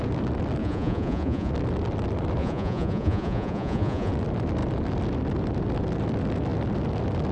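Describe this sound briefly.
Airbus H125 (Esquilo B3e) single-turbine helicopter running steadily: a constant, loud rumble of turbine and rotor that holds one level throughout.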